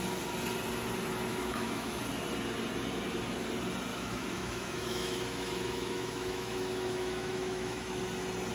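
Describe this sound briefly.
iRobot Roomba i7 robot vacuum running: a steady motor and brush hum.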